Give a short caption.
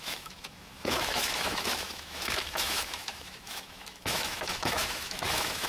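Dry dead branches snapping and cracking as they are broken underfoot and by hand.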